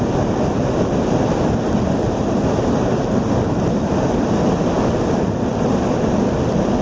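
Steady road and wind noise inside a moving car's cabin at highway speed.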